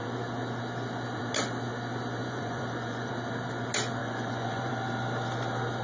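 Two sharp clicks about two and a half seconds apart, over a steady low electrical hum.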